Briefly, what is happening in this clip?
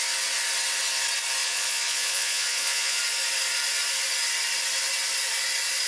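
Belt-driven band sawmill running, its band-saw blade cutting lengthwise through a large log: a steady, high-pitched hiss of sawing with a constant whine from the machine.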